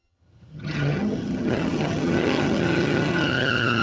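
Car engine revving, its pitch rising and falling, with a high tyre squeal joining near the end. It comes in after a short silence about half a second in.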